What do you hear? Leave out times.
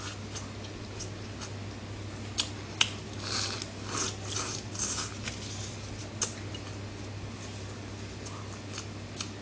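Close-up mouth sounds of a person chewing boiled shrimp.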